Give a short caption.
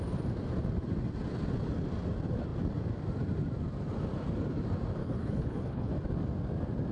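Steady low rumble of a motorbike riding through city traffic, engine and road noise without a break.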